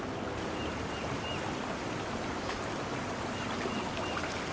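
Small creek's running water, a steady, even rush.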